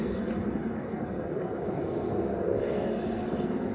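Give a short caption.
Insects singing in a steady, continuous high-pitched drone.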